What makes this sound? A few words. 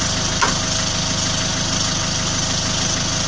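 convertible roof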